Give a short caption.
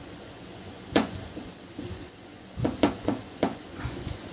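Scattered small clicks of faux pearl beads knocking together as a beaded bag handle is handled and stitched.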